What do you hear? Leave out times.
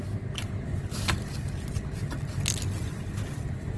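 Cracked walnut shells being broken apart by hand, giving several sharp cracks and snaps, over a steady low hum of air-conditioner units.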